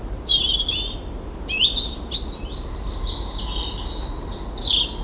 Fen Covert, Suffolk, UK - Two Robins sing in the damp dusk woodlands
This a spooky place, especially at dusk. It is wet and marshy. Fallen trees grow twisting branches that slither over each other. White birch trunks almost glow in the fading light. Breaths of wind occasionally pass by leaving errie stillness in their wake.